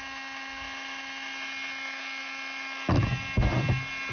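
Dremel rotary tool running at a steady pitch, free-spinning rather than cutting. About three seconds in, a few sharp knocks on the workbench.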